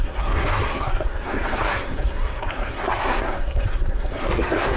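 Water sloshing and splashing in irregular surges, with wind buffeting the microphone in a steady low rumble.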